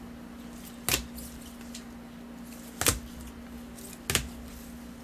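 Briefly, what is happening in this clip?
Rigid plastic card holders clicking and knocking together as graded-style slabbed cards are handled and swapped.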